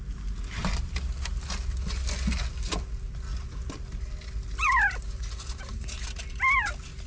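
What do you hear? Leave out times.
Newborn kittens mewing: about eight short, high-pitched cries scattered through, over a steady low background rumble.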